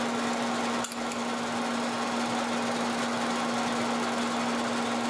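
Vertical milling machine running with an end mill turning in the spindle: a steady machine hum with a strong low tone, as the cutter is brought up to touch off on the steel shaft for a keyway cut. A brief click about a second in.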